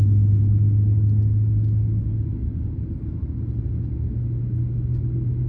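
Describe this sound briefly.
Cabin sound of a Boeing 737-800 taxiing: the CFM56 engines and the rolling airframe make a steady low rumble.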